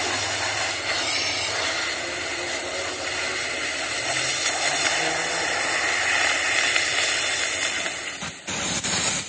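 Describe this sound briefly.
Oxy-fuel cutting torch hissing steadily as its flame cuts through steel plate, with crackling from the sparks and molten slag.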